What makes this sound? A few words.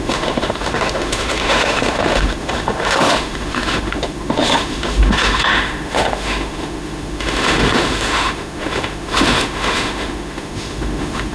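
card pack wrapper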